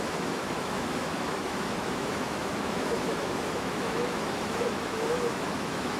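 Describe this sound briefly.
Steady rush of wind and water past a ship under way.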